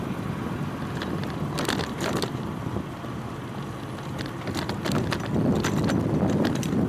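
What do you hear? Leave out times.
Golf cart driving along a paved cart path: a steady low rumble of tyres and wind buffeting the microphone.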